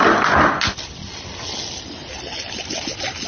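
A rapid clatter of knocks from a refrigerator's ice and water dispenser being pawed at by a dog, then, after about a second, the steady hiss of a garden hose jet spraying water onto grass.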